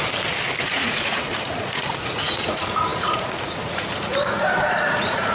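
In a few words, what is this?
rustling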